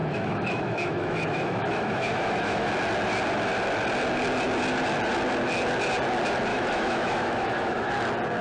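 A pack of dirt-track stock cars racing together, many engines running hard at once in a loud, steady wall of noise heard from the grandstand.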